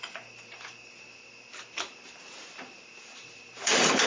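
A 150cc dirt bike engine's kickstarter being worked with a metal bar: a few scattered clicks and knocks, and the engine does not fire. Near the end a short, loud rough burst close by, cut off suddenly.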